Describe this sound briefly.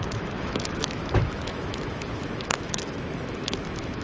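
Sleet pattering on a car's glass and body: a steady hiss of wind and precipitation with many small, irregular ticks.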